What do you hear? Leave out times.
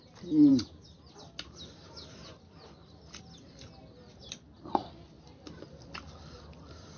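Close-miked eating sounds: wet chewing and lip-smacking clicks as rice and chicken curry are eaten by hand.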